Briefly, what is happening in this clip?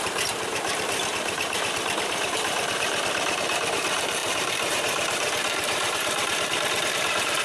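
Old Kubota single-cylinder diesel engine of a walking hand tractor running steadily under load, a rapid even knocking beat, as it drags cage wheels through a flooded rice paddy to level the mud.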